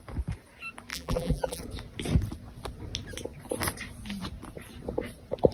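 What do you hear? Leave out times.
Brussels Griffon puppies play-biting and mouthing each other: faint, irregular little clicks, snaps and scuffles.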